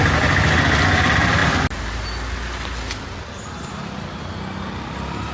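Small motor scooter engine idling with a steady low hum. The sound cuts off abruptly about one and a half seconds in, leaving quieter outdoor background with a faint hum and a single click.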